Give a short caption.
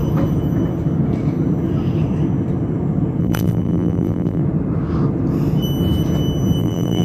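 Midland Metro CAF Urbos 3 tram pulling slowly into a stop and halting, with a steady low rumble and a steady high-pitched electrical whine.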